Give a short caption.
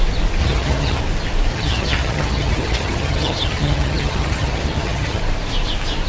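Light rain falling steadily.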